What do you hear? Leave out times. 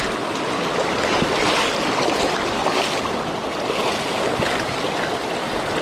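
A rocky mountain creek running steadily over stones.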